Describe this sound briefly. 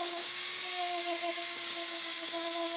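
Angle grinder running with a steady whine, its disc grinding along a cracked plastic car bumper.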